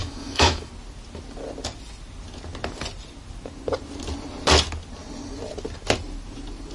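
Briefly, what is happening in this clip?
Scattered sharp plastic clicks and taps, about a dozen at irregular intervals, from a laptop's plastic chassis cover being unclipped and lifted off by hand.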